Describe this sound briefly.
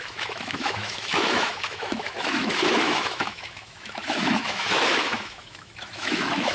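Muddy ditch water being bailed by hand with a plastic basin.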